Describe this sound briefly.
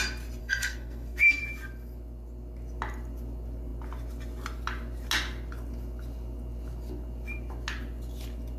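Scattered light metal clicks and clinks as the parts of a sewing machine foot pedal's sheet-metal housing are handled and fitted together.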